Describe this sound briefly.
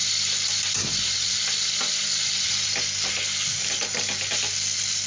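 Chicken wings sizzling in a nonstick pan, braised until half cooked, while a slotted spatula stirs them with frequent scraping clicks against the pan.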